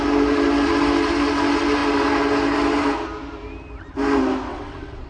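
Union Pacific 4014 Big Boy steam locomotive's whistle blowing a loud chord of several notes over rushing steam, cutting off about two and a half seconds in, then one short blast about a second later.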